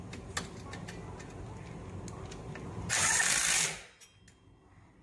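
Cordless power driver spinning once in a short burst of just under a second, about three seconds in, driving a rear-rack mounting screw into the bicycle's rear dropout. Before it, faint clicks of handling the tool and parts.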